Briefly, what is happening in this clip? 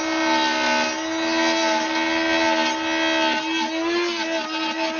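Benchtop table saw running, its blade cutting a notch into a small wood strip.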